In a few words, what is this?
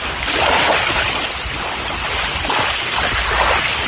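waves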